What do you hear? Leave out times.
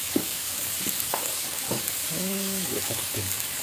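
Chopped aromatics sizzling in a hot steel wok.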